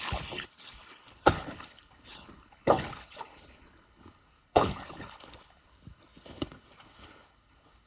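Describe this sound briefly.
Sloshing splashes and thuds in shallow bog water.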